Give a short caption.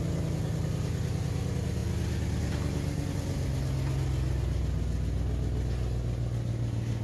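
LS1 V8 idling in a Holden VN Commodore, its exhaust freshly fitted with a muffler.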